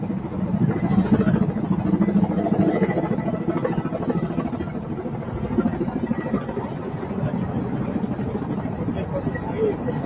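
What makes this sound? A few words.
traffic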